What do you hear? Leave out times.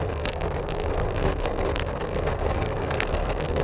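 Steady rush of wind over a bicycle-mounted action camera's microphone, with tyre and trail rumble from a moving bicycle and frequent small clicks and rattles throughout.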